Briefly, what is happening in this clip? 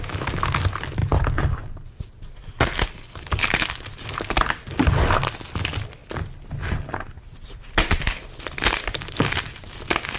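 WOD Nation gym chalk cubes crushed by hand: irregular sharp cracks as the blocks break apart, between gritty crunching of the crumbled chalk being squeezed.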